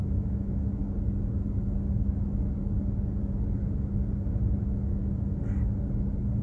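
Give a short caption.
Container ship under way: a steady low rumble of its engines and machinery, with a constant droning hum.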